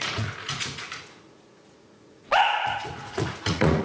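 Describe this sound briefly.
Young Finnish Lapphund barking in several bouts of sharp barks.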